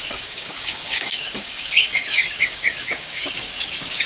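A steady high buzz with scattered clicks and rustles, and a short run of about six quick chirps about two seconds in.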